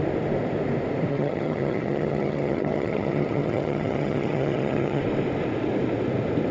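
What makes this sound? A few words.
stream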